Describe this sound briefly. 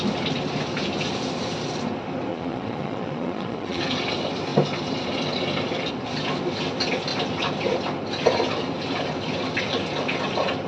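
Soyabean and tomato curry simmering in a covered steel pot: a steady sizzling, bubbling sound with irregular small pops.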